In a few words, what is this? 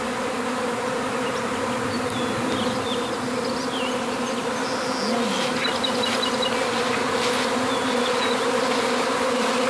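honeybee swarm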